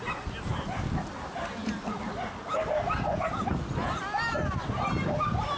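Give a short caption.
A small terrier barking in short, repeated yaps as it runs, with a person's calls mixed in.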